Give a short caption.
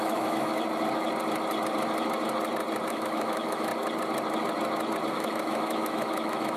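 Homemade milling machine driven by a washing-machine motor, running steadily with its cutter milling through the thin tin lid of a can.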